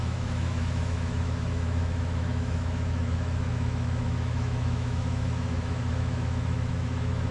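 A large pot of curry stew chicken boiling hard on the stove, a steady hiss of bubbling under a steady low mechanical hum.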